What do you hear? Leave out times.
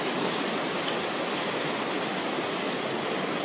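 Whitewater rapids rushing steadily.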